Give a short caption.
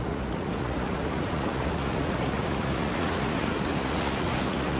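Ocean surf washing up the beach, a steady rush of breaking waves, with wind buffeting the microphone.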